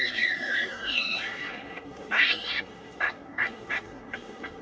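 High-pitched, wavering animal calls: a long squealing call in the first second and a half, a shorter one about two and a half seconds in, then a run of short, sharp sounds.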